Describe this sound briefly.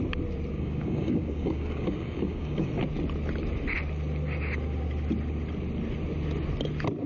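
A steady low drone with wind buffeting the microphone, broken by small knocks and rattles of fishing gear being handled on a kayak's deck.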